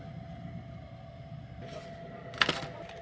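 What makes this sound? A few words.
click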